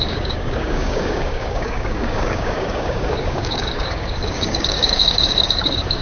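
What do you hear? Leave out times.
Small waves lapping and trickling against the lakeshore.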